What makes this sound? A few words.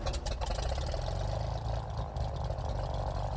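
aircraft engine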